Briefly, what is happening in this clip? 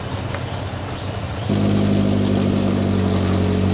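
Engine of a wooden river boat running steadily.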